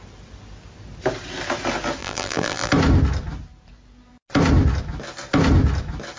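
A tube stuck over a cat's head knocking and scraping against a wall and wooden floor: several sudden knocks roughly a second apart, with rubbing in between.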